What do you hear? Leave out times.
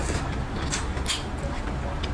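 Close-miked eating: wet chewing and mouth sounds of someone eating braised pork trotters and peppers, with irregular sharp clicks of wooden chopsticks against a ceramic bowl scattered throughout.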